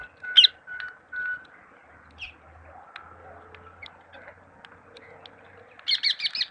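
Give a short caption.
A mixed flock of rose-ringed parakeets, rock pigeons and a house crow feeding on the ground. Pigeons coo and wings flap.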